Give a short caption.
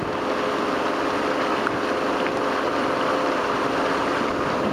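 Motorboat engine running steadily with the boat under way, a constant drone over a rushing wash of wind and water.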